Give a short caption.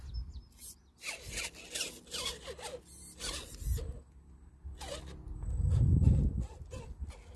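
Dry stalks and crop debris crackling and snapping in irregular crunches as a Redcat Gen 7 RC crawler drives down over them.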